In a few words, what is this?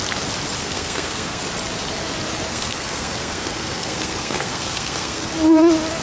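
spoon on pot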